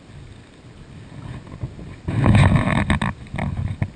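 A loud rustling buffet lasting about a second, starting a little under two and a half seconds in, then light repeated clicks from a fishing reel as its handle is cranked.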